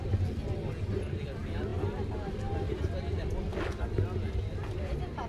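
Indistinct voices of vendors and shoppers at an open-air street market, over a steady low rumble.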